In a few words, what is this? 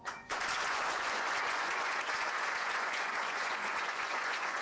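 applause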